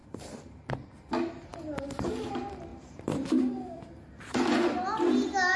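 A young child's voice, calling and vocalizing without clear words, with a few sharp thuds in between.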